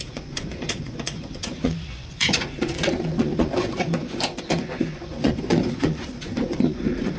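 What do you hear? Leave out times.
Hands handling insulated wires and pushing them into plastic slotted wiring duct in an electrical panel: scattered rustling, scraping and small clicks.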